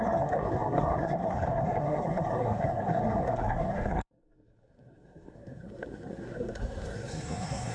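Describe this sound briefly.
Scuba diver breathing through a regulator, heard through an underwater camera housing.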